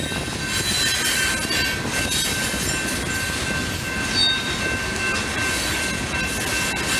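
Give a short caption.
Loaded rock hopper cars of a freight train rolling past, a steady rumble of wheels on rail. Over it runs a continuous thin, high wheel squeal.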